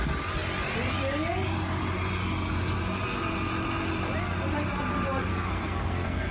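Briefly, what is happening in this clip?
Steady low hum of a motor vehicle running.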